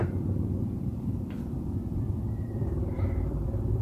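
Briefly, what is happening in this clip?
A steady low rumble.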